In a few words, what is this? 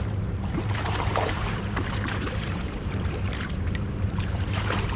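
water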